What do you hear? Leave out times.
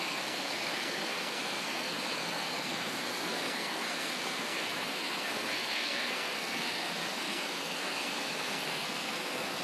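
Steady, loud rushing noise of factory machinery running around a multi-layer press veneer dryer, with a faint high whine over it.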